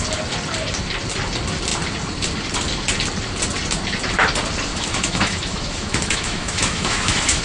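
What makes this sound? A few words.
rooster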